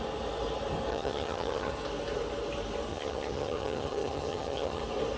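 Kitchen tap running steadily into a stainless steel sink, the flow starting suddenly a moment in.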